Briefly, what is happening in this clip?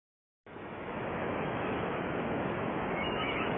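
Steady rush of outdoor wind and small waves, in two stretches.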